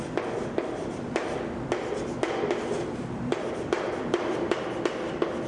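Chalk on a chalkboard as words are written: a string of sharp, irregular taps, about two or three a second, with light scratching between them.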